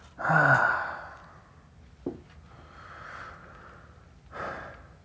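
A man sighs heavily, a long breathy exhale with a short voiced start. A single soft click follows, then a second, shorter sigh about four and a half seconds in.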